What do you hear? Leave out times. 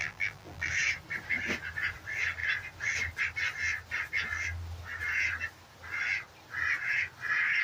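A flock of domestic ducks quacking, rapid runs of quacks broken by short pauses.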